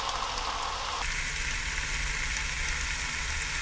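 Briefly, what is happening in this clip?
Seasoned bracken fern sizzling as it fries in its own juices in a nonstick pan while it is stirred.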